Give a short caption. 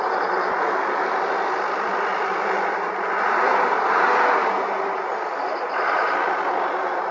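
Vehicle engine and road noise, probably from an auto-rickshaw.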